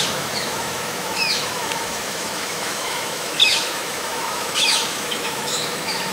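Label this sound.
bird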